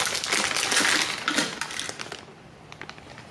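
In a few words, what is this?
plastic packaging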